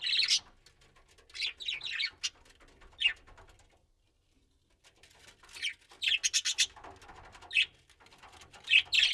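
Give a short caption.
Budgerigar chatter.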